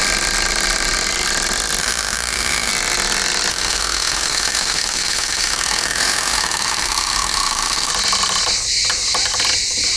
Ulupınar Mahallesi, Çıralı Yolu, Kemer/Antalya, Turkey - Creaky door
Aylak Yaşam Camp, creaky door sound resembling a cicada
28 July, 12:23